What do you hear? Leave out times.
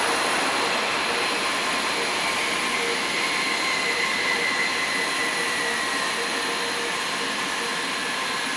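Boeing 767-300's jet engines in reverse thrust during the landing rollout: a steady, rushing jet noise that slowly eases.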